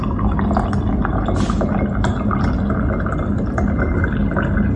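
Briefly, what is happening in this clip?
Coffee poured from a glass French press into a small glass tumbler.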